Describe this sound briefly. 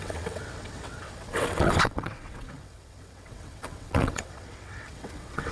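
Bicycle rattling along a rough dirt trail with steady rumble.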